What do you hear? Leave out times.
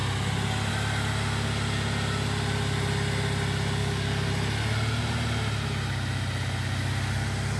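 The engine of a homemade hydraulic mini crane runs steadily as the boom is lowered for stowing. Its note shifts several times as the hydraulics take and release load.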